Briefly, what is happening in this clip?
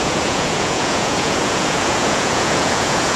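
Ocean surf breaking on a sandy beach.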